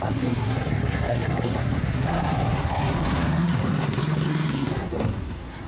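A motor vehicle's engine passing close by, its low, rapidly pulsing running sound growing louder to a peak past the middle and then fading away.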